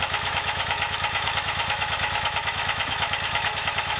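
Small portable generator engine running steadily on HHO (hydrogen-oxygen gas) fed through a hose into its intake, with an even rapid pulse. Its RPM picks up slightly as the injection hose is pushed about 3 millimeters closer in.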